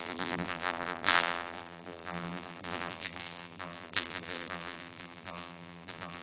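Caterpillar excavator's diesel engine running steadily as its bucket grips and lifts a crushed car body, the sheet metal crunching, scraping and clanking. A single loud metal bang comes about a second in.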